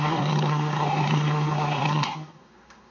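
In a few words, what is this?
food processor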